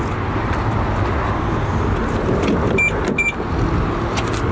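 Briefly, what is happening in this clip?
Steady outdoor traffic hum.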